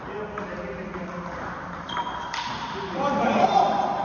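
Table tennis ball being hit back and forth in a doubles rally: sharp ticks off paddles and table, about two a second. A person's voice rises over it near the end and is the loudest sound.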